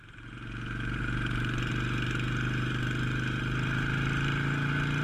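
Harley-Davidson V-twin motorcycle engine running under way, heard from the bike itself; it swells over the first second or so and its note climbs slowly, then holds steady.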